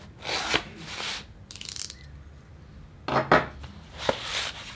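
Kraft-paper padded mailer being opened and handled: a string of dry paper rustles and scrapes, with the sharpest crinkle about three and a half seconds in.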